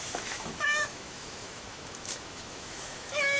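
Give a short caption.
Domestic cat meowing.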